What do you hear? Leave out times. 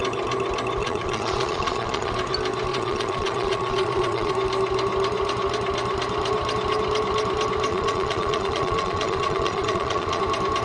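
Electric starter cranking a small engine over steadily, a whirring with a fast, even pulse from the compression strokes, without the engine firing. This is a no-start that they suspect is down to no spark.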